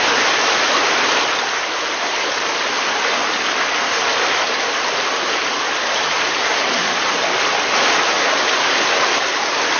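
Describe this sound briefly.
Stream water rushing and splashing steadily around the paddles of a slowly turning bicycle-wheel waterwheel.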